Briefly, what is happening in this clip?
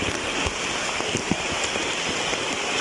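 Steady rush of stream water flowing over rocks, with a few sharp clicks scattered through it.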